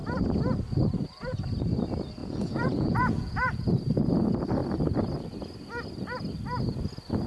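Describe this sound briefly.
Wind gusting on the microphone.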